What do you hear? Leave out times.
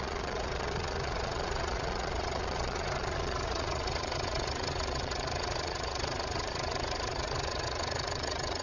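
2014 Mercedes-Benz GLK250 BlueTec's 2.1-litre four-cylinder diesel idling steadily, heard with the hood open.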